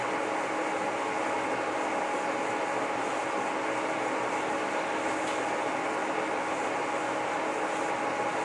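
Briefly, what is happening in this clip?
Lucas model 41 horizontal boring mill running steadily while its spindle bores a pin hole through the steel quick attach: an even machine hum with a few held tones that does not change.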